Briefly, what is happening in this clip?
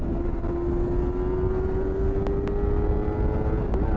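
Benelli 600i's inline-four engine running under way on its stock exhaust. The note holds steady and climbs slowly.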